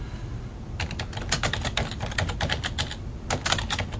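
Typing on a computer keyboard: a quick run of keystrokes starting about a second in, a short pause, then a few more keystrokes near the end.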